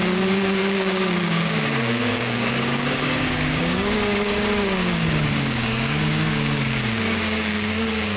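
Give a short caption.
ETFD2 flying-disc multicopter's motors and propellers humming, heard from the camera on board.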